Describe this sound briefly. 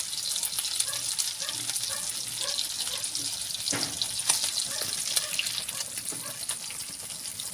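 Small bunog fish (freshwater goby) deep-frying in hot oil in a non-stick wok: a steady, dense sizzle with fine crackling.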